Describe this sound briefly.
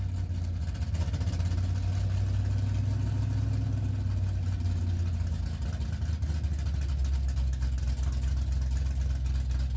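Pontiac 455 V8 in a 1965 GTO, heard from behind the car.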